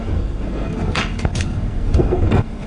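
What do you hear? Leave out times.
Kitchen knife cutting a cauliflower on a cutting board: irregular sharp chops and knocks.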